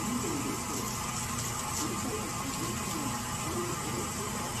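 Steady background hiss and hum, with faint, distant talk underneath.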